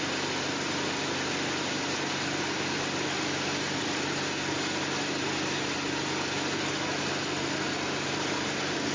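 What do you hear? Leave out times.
Small gasoline engines of a skid steer and its front-mounted snowblower running steadily, loud and continuous, as the blower works through snow. The snowblower has its own 13 hp Honda-clone engine.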